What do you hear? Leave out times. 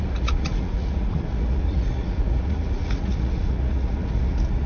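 Car engine idling, heard from inside the cabin as a steady low rumble.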